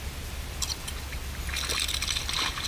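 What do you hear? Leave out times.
A hooked small largemouth bass splashing and thrashing at the water's surface as it is reeled in to the bank.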